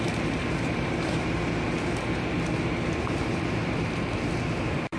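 Thick New York strip steak sizzling on a charcoal kettle grill's grate: a steady hiss with faint crackles, broken by a brief dropout near the end.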